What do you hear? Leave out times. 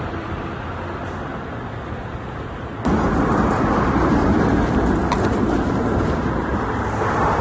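Steady outdoor background noise with street traffic.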